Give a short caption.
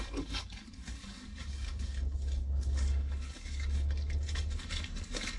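Drone packaging being unwrapped by hand: many small crackles of wrapping being handled and pulled apart.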